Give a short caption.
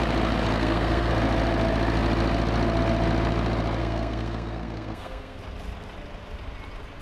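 Wheeled farm tractor's diesel engine running steadily as it pulls a cultivator across a ploughed field, loud as it passes close.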